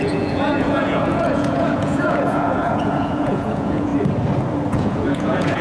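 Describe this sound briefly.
Indistinct voices and shouts echoing in a large indoor sports hall during a futsal game, with scattered sharp knocks of the ball being kicked.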